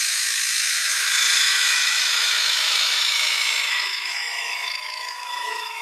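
A bowl gouge cutting across the inside bottom of a spinning ash bowl on a woodturning lathe: a steady, hissing cut with shavings coming off. The cut gets quieter about four seconds in.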